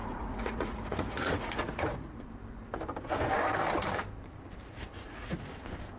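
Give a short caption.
Clear plastic cake packaging rustling and crinkling as a cake roll is taken out of it, with scattered light clicks and taps.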